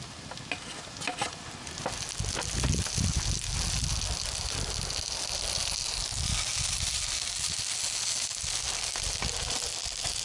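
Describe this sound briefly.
Bacon and hash browns frying in a cast iron skillet.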